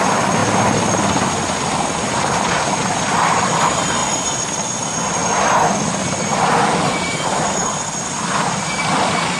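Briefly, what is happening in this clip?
Military transport helicopter running low overhead: a steady high turbine whine and rotor noise with a pulsing beat.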